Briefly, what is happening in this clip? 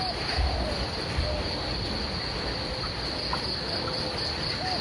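Crickets chirping in a steady, rapidly pulsing chorus over the even hiss of falling rain.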